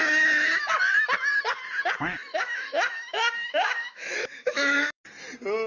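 Laughter: a rapid, rhythmic run of short giggling bursts, about three to four a second, breaking off briefly about four and a half seconds in.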